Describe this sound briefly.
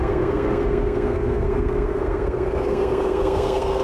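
Ford Mustang V8 exhaust droning at a steady highway cruise, the engine note holding fairly even, over tyre and wind noise.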